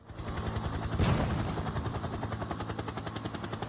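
A rapid, even string of gunfire-like cracks, like a machine gun firing, with one louder bang about a second in.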